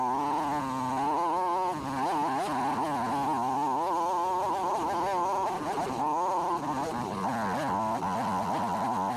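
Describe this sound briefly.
Yamaha TTR 230 dirt bike's single-cylinder four-stroke engine pulling up a steep hillclimb.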